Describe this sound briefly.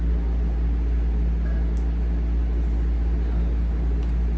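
A steady low mechanical hum, with a few fixed tones above a deep rumble, holding an even level throughout.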